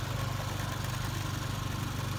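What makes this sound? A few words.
ATV engine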